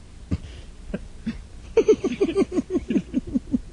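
A man laughing: after a few soft isolated sounds, a quick run of short "ha" pulses, about six a second and each dropping in pitch, starts about two seconds in and tapers off.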